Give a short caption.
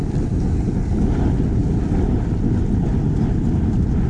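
Heavy, steady low rumble of wind buffeting the camera microphone.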